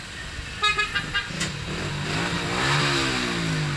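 A few quick horn toots about half a second in, then a motorcycle engine passing close by, its pitch rising and then falling as it goes past, over steady street traffic.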